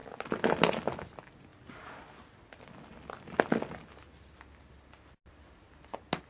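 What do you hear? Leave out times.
Gloved hands crushing, scooping and dropping dry chalky powder clumps on a plate.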